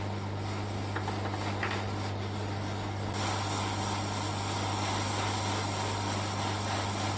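Hot air rework station blowing steadily on a circuit board during the preheat stage: a steady airy hiss over a low hum, the hiss getting louder about three seconds in. A couple of small clicks about two seconds in.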